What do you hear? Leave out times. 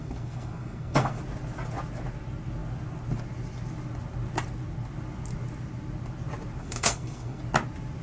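Cardboard trading-card hobby box being handled and opened with gloved hands: scattered short crackles and taps over a steady low hum.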